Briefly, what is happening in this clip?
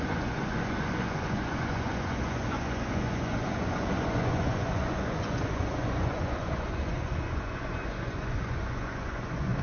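Diesel engine of a truck-mounted UNIC crane running steadily, driving the crane's hydraulics while it holds a suspended office container.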